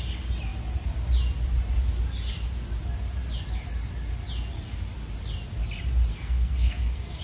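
A small songbird repeating a short high chirp that falls in pitch, about one to two a second, over a steady low rumble.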